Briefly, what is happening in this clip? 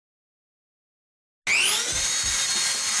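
Silence.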